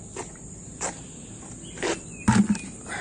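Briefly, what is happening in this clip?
Steady high-pitched chirring of insects, with footsteps and scattered knocks and rustles of handling.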